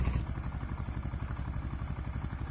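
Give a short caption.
Engine of a small crawler rotary tiller running steadily under load with an even low pulse while the rotor works the ground.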